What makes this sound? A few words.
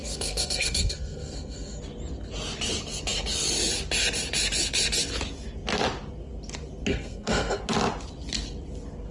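marker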